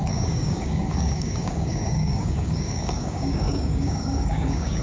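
Insects chirping in a repeating run of high-pitched trills, each about half a second long with short gaps between. Underneath is a steady low rumble, the loudest part of the sound.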